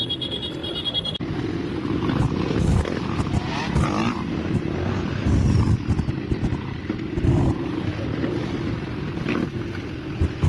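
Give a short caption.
Dirt bike and ATV engines running and revving as a group rides down a street, their pitch rising and falling throughout.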